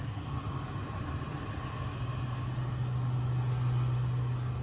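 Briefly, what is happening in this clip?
Steady rumble of a sleeper train car.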